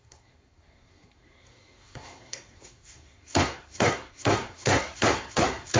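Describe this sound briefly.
Small clicks and scrapes of a flat-tipped tool working against a padlock's hardened steel back plate.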